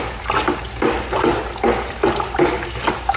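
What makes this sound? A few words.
stirring water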